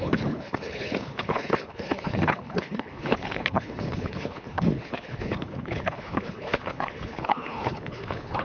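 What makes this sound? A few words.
voices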